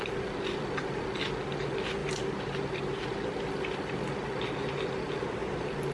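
Electric fan running with a steady hum, over which come scattered short crunches and wet chewing sounds as pickles and a sandwich are bitten and chewed.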